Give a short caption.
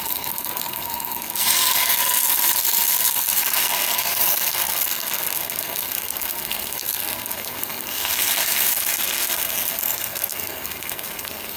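Jackfruit-and-jaggery batter sizzling as it is spooned into the hot, ghee-greased cavities of a paniyaram pan: a steady crackling hiss whose level jumps up and down abruptly several times.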